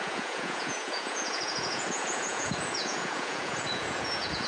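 A rocky stream running, a steady rushing noise, with small birds singing short high chirps and quick trills over it, one trill about one and a half seconds in and another near the end.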